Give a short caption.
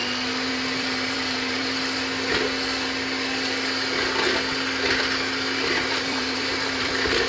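Electric hand mixer beating oil, sugar and eggs in a plastic bowl.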